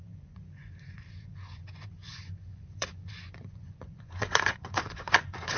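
A lip balm stick rubbed across a paper card in a few soft scratchy strokes, then a run of sharp handling clicks and rustles that grows louder near the end, over a low steady hum.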